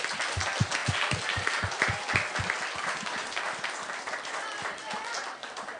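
Audience applauding, a dense patter of many hands clapping that fades toward the end, with a few voices over it.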